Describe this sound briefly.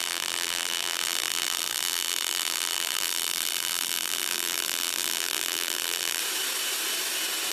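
Rig-mounted core drill cutting a hole through a concrete wall, running steadily under load. It makes a loud, even grinding noise with a thin high whine over it.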